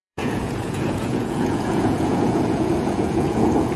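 Muddy floodwater rushing through a street: a steady, dense rushing sound that starts suddenly about a third of a second in, after silence.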